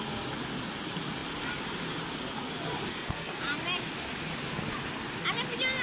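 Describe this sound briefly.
Steady rushing and lapping of swimming-pool water, with faint voices now and then.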